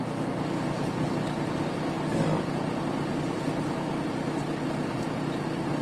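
Steady low hum inside a semi-truck's sleeper cab: the truck's engine running, with the cab's air-conditioning fan blowing.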